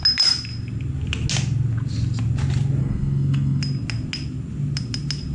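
Small metal clinks and taps as the metal spool of a Shimano Sienna 1000 FE spinning reel is handled, each a short bright ring, a couple early on and a quick cluster about three and a half to four and a half seconds in. A steady low hum runs beneath.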